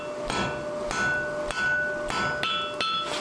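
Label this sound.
hammer on anvil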